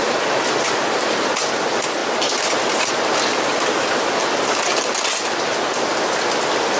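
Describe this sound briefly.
Thin metal panels of a Onetigris Rocuboid flat-pack stove clicking and scraping as they are slotted together by hand: scattered sharp clicks.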